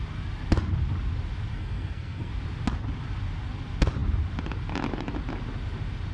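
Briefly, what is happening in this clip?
Aerial firework shells bursting.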